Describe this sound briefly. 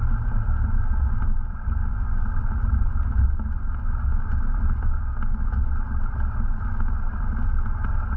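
Cessna 172's piston engine and propeller at low taxi power, heard from inside the cockpit. The engine note is steady and shifts slightly a few times as the throttle is adjusted.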